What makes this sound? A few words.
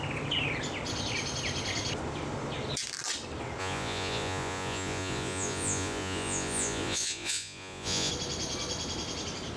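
nail gun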